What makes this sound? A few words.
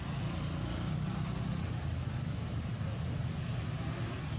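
ambient noise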